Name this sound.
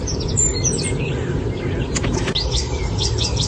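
birds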